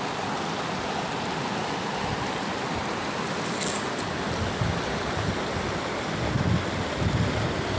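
Steady hiss of flowing river water, with a brief high hiss about four seconds in and low wind rumbles on the microphone near the end.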